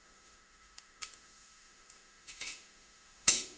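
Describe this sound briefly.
Bay leaves and cinnamon sticks spluttering in hot mustard oil in a kadai.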